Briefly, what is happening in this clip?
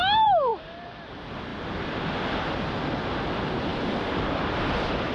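Whitewater of a steep river cascade rushing steadily.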